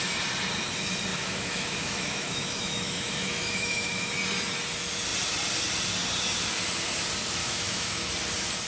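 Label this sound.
welding, siren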